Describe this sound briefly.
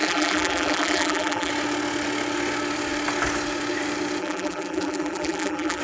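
Toy bubble lawn mower's small motor running, a steady unbroken buzz while it is pushed along.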